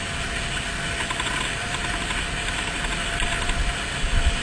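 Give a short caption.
Outdoor ambience: a steady hiss with a faint constant whine.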